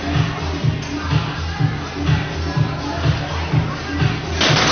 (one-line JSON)
{"title": "neoscenes: Luna Park disco security", "latitude": "-33.85", "longitude": "151.21", "altitude": "23", "timezone": "Australia/NSW"}